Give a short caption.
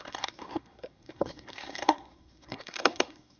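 Rottweiler gnawing a giant scapula bone.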